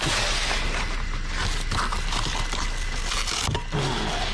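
Clatter and knocks of junk being handled, with one sharper knock about three and a half seconds in, over a steady low hum.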